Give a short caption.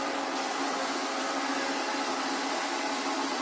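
Alfawise X5 robot vacuum cleaner running in automatic cleaning mode. Its suction fan gives a steady whirring hiss with a faint hum, at an even level throughout.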